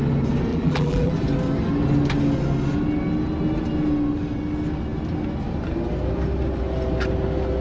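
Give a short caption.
Fendt 828 Vario tractor's six-cylinder diesel running at a steady idle.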